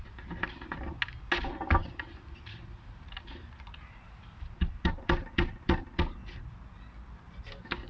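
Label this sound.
hand saw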